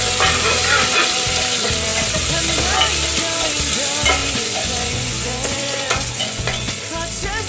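Chopped onions sizzling as they fry in hot oil in an aluminium pressure cooker, stirred with a spoon that scrapes against the pot.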